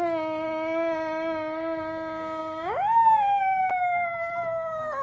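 A young child's voice making one long, unbroken vocal sound: held at a steady low pitch for about three seconds, then sliding sharply up and slowly falling again.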